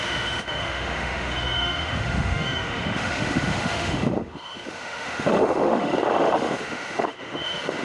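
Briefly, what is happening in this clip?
Construction-site heavy machinery.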